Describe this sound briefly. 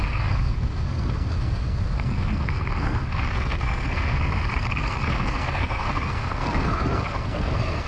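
Wind buffeting a GoPro's microphone on a fast downhill mountain-bike run, with the tyres rolling over slushy snow and dry grass in a steady rushing noise.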